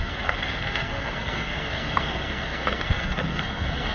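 Wind buffeting the microphone over the steady wash of ocean surf, with a few faint clicks.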